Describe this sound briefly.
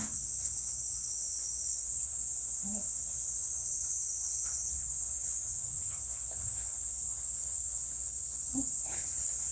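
Insects chirring in a steady, high-pitched chorus, with faint scattered clicks as a cat eats from its bowl.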